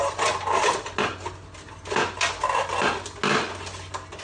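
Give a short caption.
Irregular metallic clanks, clicks and rattles as a replacement hotplate is fitted into an electric cooktop's sheet-steel frame.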